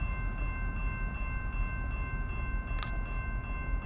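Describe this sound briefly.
Railroad grade-crossing warning bell ringing steadily while the crossing gates are down, over the low rumble of a passing equipment train.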